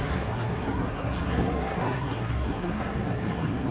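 Steady low rumble of outdoor background noise, with one short click just after the start.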